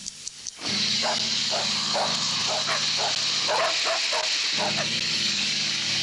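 A team of sled dogs giving short barks and yelps, a dozen or so scattered calls, over a steady hiss and low hum. A clock ticks briefly before the dogs come in, just under a second in.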